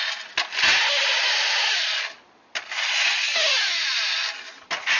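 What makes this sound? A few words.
friction toy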